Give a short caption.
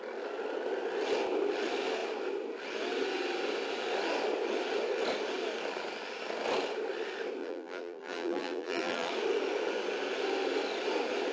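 Electric drivetrain of a small RC drift car running, heard close up from a camera mounted on the car: a steady motor and gear whine, its pitch wavering with the throttle.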